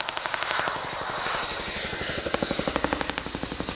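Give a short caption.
RAF Boeing CH-47 Chinook HC.2 tandem-rotor helicopter with its twin turboshaft engines running at close range.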